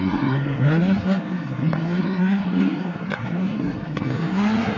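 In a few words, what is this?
car engine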